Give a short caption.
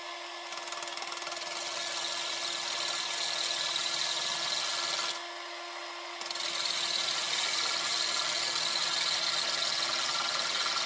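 Cordless drill running steadily with a small abrasive grinding bit, grinding down the steel weld on a motorcycle exhaust baffle; a high, gritty grinding hiss over the drill motor's steady whine.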